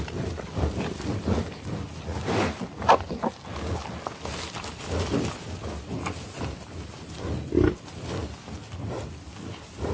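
Irregular animal growls and grunts, with louder calls about a third of the way in and again past the middle.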